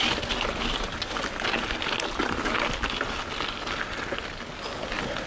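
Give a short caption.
Mountain bike rolling down a dirt and rock trail: steady tyre noise on the gravelly ground with frequent sharp clicks and rattles from the bike.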